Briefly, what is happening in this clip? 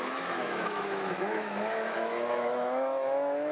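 Hillclimb race cars accelerating hard one after another out of a tight bend, among them a Mitsubishi Lancer Evolution rally car and a BMW M3 race car. Their engines rev up in pitch and drop back at each gear change, several times over, with tyres squealing in the corner.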